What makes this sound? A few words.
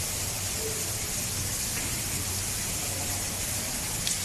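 hiss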